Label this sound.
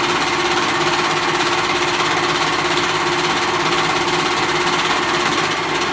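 serger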